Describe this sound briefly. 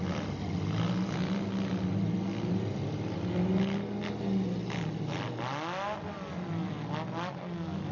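Demolition derby car engines revving up and down over one another, several at once.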